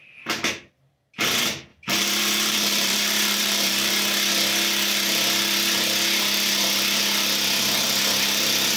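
Red cordless drill/driver driving a bolt for a wall bracket: two short pulls of the trigger, then the motor running steadily at one speed for the rest. The user judges the drill not strong enough for the bolt.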